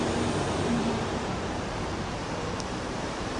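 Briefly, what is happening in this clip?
Street traffic: a steady wash of passing vehicles, with engines rising and falling in pitch several times as they pull away and slow down.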